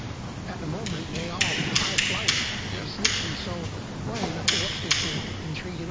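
A hushed, echoing church with faint murmured voices and a scatter of about nine short, sharp clicks and taps between a half and five seconds in.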